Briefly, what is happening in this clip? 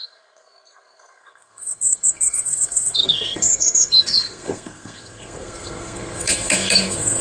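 Small birds chirping in short, high twittering phrases.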